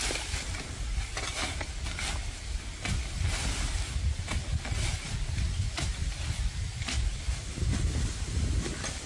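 Four sharp clicks or snaps spaced a second or so apart, over a steady low rumble.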